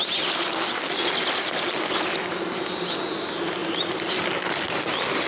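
Bumblebees humming steadily around linden blossoms, a low continuous buzz, with a single light click just under two seconds in.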